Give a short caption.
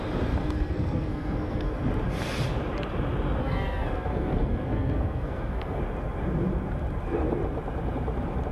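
Freight train running through close by, hauled by a Class 66 diesel locomotive.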